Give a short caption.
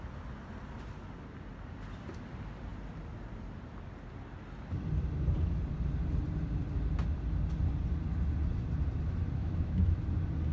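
City road traffic.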